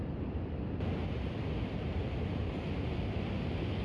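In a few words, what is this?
ocean surf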